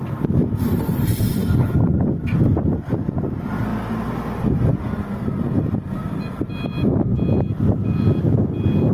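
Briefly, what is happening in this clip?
Wheel loader's diesel engine running under load as the bucket is lifted and tipped into a dump truck.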